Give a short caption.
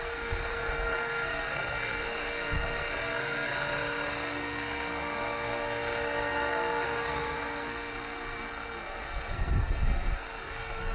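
A 450-size electric RC helicopter in flight: a steady motor and rotor whine whose pitch slowly rises and falls as the throttle changes.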